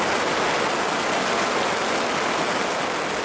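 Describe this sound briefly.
Heavy downpour.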